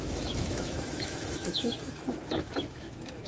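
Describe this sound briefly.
Pigeons cooing softly, with scattered short high chirps and light clicks over a low steady rumble.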